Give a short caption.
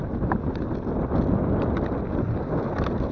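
Mountain bike riding fast down a dirt singletrack: steady rumble of the tyres on the dirt and wind on the microphone, with the bike rattling and clicking over bumps and a couple of brief squeaks.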